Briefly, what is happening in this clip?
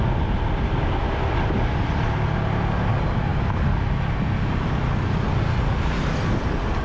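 Steady motorcycle engine and road rumble in city traffic, with other vehicles around.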